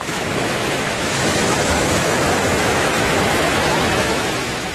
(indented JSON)
{
  "title": "Six-Fours-les-Plages, France - Ile des Embiez",
  "date": "2019-05-30 15:10:00",
  "description": "Ile des Embiez - plage\nambiance\nZOOM H6",
  "latitude": "43.07",
  "longitude": "5.78",
  "altitude": "17",
  "timezone": "Europe/Paris"
}